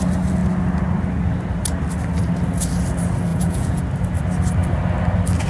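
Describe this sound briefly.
A steady low hum, with faint scratches and a few clicks from fingers rubbing soil off a small dug-up medal.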